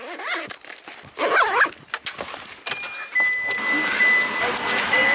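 Handling and rustling at first, then about three seconds in a car's running noise sets in: a steady hiss with a thin, steady high whine, a low rumble joining near the end.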